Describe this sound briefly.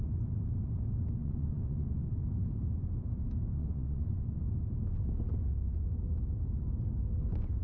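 Cabin noise aboard an Airbus A330neo landing, heard from beside the wing: a loud, steady low rumble from its Rolls-Royce Trent 7000 engines and the airflow.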